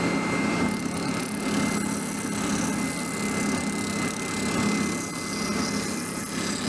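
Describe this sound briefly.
Benchtop spindle sander switched on.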